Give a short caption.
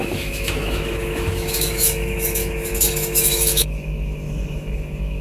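Hard glass-like clinks and knocks from handling at the aquarium.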